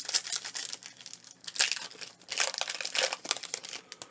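Foil wrapper of a Pokémon TCG booster pack crinkling and tearing as it is ripped open by hand, a rapid, irregular crackle with louder bursts.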